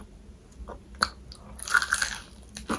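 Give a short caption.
Close-miked chewing of a fast-food meal: soft wet mouth clicks throughout.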